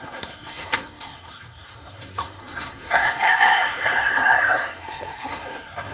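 A rooster crows once, about two and a half seconds in, a single call lasting nearly two seconds, with scattered sharp clicks around it.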